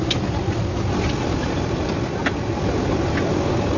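Steady low rumble of a gas burner under a large wok of jalebi frying in oil, with a fainter hiss and a few light ticks.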